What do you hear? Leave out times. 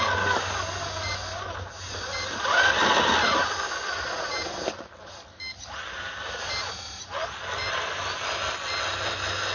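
Radio-controlled scale Caterpillar wheel loader at work: electric drive and hydraulic motors whining, rising and falling in pitch, over a steady low hum, with repeated reversing beeps.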